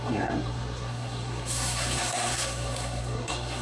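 A brief rustle and a single clink of kitchenware being handled on a countertop about two seconds in, over a steady low hum.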